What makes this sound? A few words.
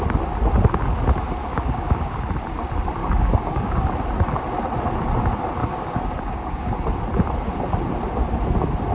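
wind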